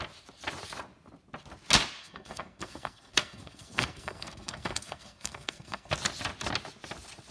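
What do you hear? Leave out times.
OTF knife blade scraping and cutting in repeated rasping strokes.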